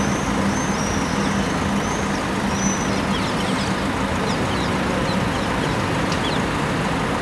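Steady outdoor traffic hum with a low engine drone that fades about halfway. A bird's short, high chirps repeat about six times over the first three seconds.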